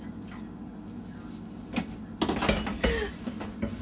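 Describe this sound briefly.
Glassware knocking and clinking on a kitchen counter.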